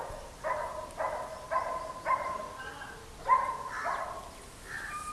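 A dog barking repeatedly, about two barks a second, with a short pause about three seconds in.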